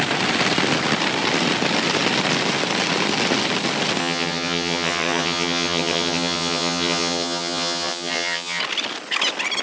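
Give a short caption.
Heavy wind rushing and buffeting over the microphone of a moving Honda SP125 motorcycle.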